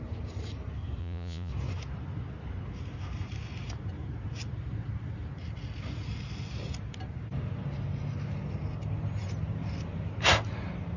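Small hand carving tool cutting into an unfired clay cup: a run of short, faint scrapes and flicks as slivers of clay are cut away, with one sharper click near the end.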